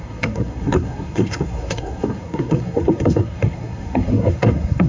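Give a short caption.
Irregular clicks, knocks and rattles of the door handle and lock parts being worked loose inside a 2008 Cadillac CTS car door.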